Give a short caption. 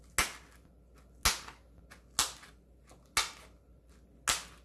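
Fork tines punching through plastic wrap stretched tight over an earthenware pot.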